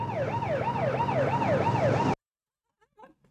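Ambulance siren in a fast yelp, each cycle sweeping quickly up and sliding down, about three cycles a second, over a low steady hum. It cuts off suddenly about two seconds in.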